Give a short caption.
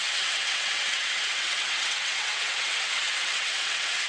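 Two battery-powered Plarail toy trains, an E5 Hayabusa and an E6 Komachi set, running together on plastic track. Their small motors and wheels on the plastic rails make a steady, even noise.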